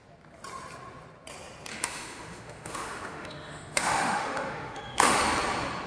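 Badminton rally: rackets striking the shuttlecock in a string of sharp hits about a second apart, the two loudest about four and five seconds in, each ringing on in the hall, with a few short high squeaks between them.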